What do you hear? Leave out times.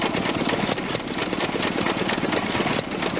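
Small antique stationary gas engine running steadily with a dense mechanical clatter, belt-driving a pump jack that works a hand water pump.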